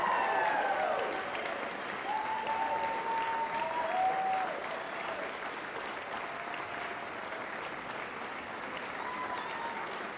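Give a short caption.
Large theater audience applauding.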